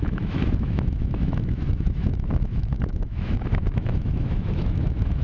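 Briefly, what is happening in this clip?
Strong, gusty wind blowing across the microphone, a loud buffeting rumble that swells and eases with each gust.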